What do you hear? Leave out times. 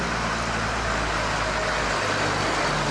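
Classic tractor engines running as tractors drive past one after another, mixed with other road traffic.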